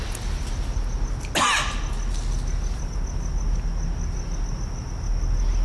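A single short cough about one and a half seconds in, then a faint, steady, high-pitched chirping of crickets: the stock awkward-silence cue.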